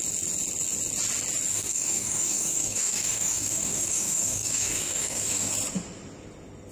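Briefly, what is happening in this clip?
MIG welding arc.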